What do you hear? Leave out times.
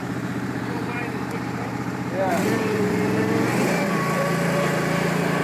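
Exmark Lazer Z zero-turn mower engine running steadily as the mower is driven, heard from the seat.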